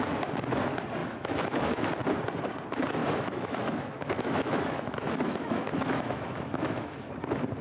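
Fireworks display going off in a dense barrage: a continuous run of crackling pops and bursts, many to the second.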